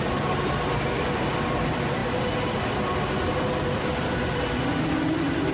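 Steady hum and hiss of machinery or moving air, with faint steady tones over it and faint wavering tones near the end.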